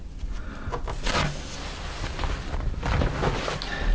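Paper wrap being pulled off a computer and handled: one loud rustle of paper about a second in, then several shorter crinkles and rustles.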